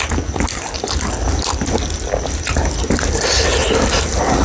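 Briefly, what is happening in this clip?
Close-miked chewing and lip smacking of a person eating mutton curry with rice by hand, with many sharp wet clicks, along with the soft squish of fingers mixing rice into the gravy on the plate.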